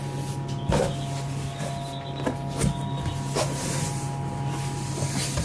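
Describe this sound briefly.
Cardboard box and packaging being opened and handled: scattered scrapes, clicks and knocks.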